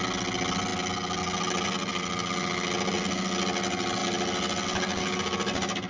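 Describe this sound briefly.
Bowl gouge cutting the outside of a natural-edge wooden bowl spinning on a lathe: a loud, rough cutting noise over the steady hum of the lathe motor.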